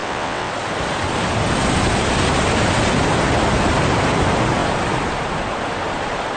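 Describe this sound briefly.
Wind and sea noise at the harbour's edge.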